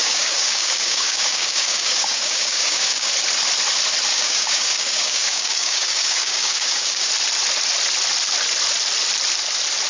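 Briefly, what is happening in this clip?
Stream water rushing over rock ledges and small waterfalls into a shallow pool: a steady, even hiss of moving water.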